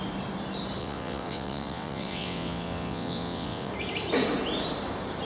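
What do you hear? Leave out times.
Small birds singing.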